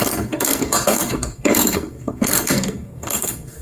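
A ratchet wrench tightening the mounting clamp around a vapor canister: a run of about six short ratcheting strokes that stops shortly before the end.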